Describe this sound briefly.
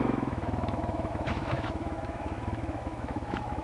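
Dirt bike engine under way on a trail, its revs rising and falling again and again as the rider works the throttle, heard from the rider's own helmet camera.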